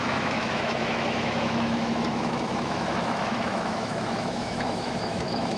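A car driving at low speed: steady engine hum and road noise.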